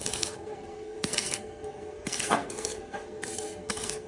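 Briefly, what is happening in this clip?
Metalwork on iron railing parts: repeated metal clinks, knocks and scraping strokes at an uneven pace over a steady hum.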